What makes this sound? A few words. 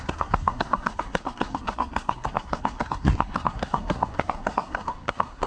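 horse hooves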